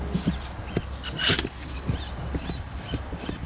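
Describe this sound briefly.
RC rock racer's brushless motor and drivetrain whining in repeated bursts of throttle, with tyres and chassis scraping and knocking on wooden planks and logs as it crawls over them. There are many short sharp knocks.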